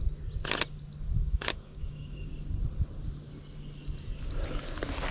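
Two crisp camera shutter clicks about a second apart, the mirrorless Sony A7R V firing, over small birds repeating short high calls. Footsteps on the forest floor start again near the end.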